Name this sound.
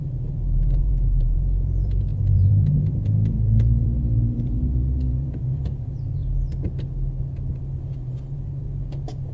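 hand tool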